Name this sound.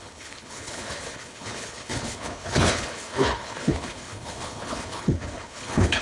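baby animal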